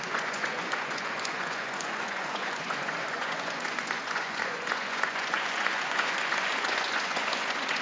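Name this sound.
crowd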